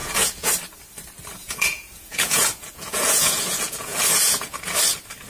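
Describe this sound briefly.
3D-printed plastic articulated dragon toy being handled: its jointed segments rattle and rub against each other in short scraping bursts, with a few sharp plastic clicks.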